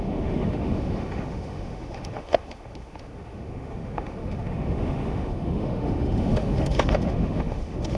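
Mountain bike descending a dry, rocky dirt trail: wind rushing over a helmet-mounted microphone and tyres rolling on dirt, with the bike rattling and clicking over bumps and one sharp knock about two seconds in.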